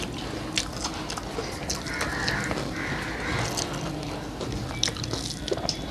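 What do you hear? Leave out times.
A person chewing a mouthful of rice and cabbage-and-prawn curry, close to the microphone, with scattered soft smacks and clicks of the mouth.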